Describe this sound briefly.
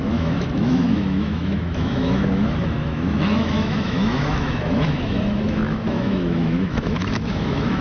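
Talaria Sting electric dirt bike with a K.O. F-Spec motor, its motor whine rising and falling quickly in pitch as the throttle is worked, over a steady rush of noise.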